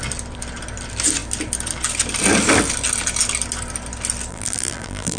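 Roller blind being worked by its bead chain: scattered light clicks and rattles of the chain and roller mechanism over a steady low hum.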